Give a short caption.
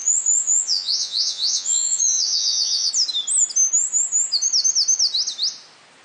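Eurasian wren (winter wren) singing.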